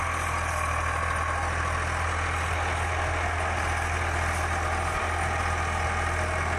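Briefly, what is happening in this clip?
Ford farm tractor's diesel engine running steadily under load as it pulls a spring-tine cultivator through dry soil.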